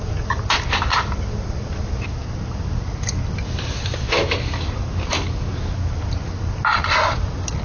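A handful of light clicks and knocks, about five in all, two close together early, single ones in the middle and a short cluster near the end, over a steady low hum.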